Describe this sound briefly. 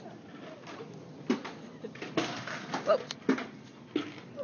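Young children's voices at play.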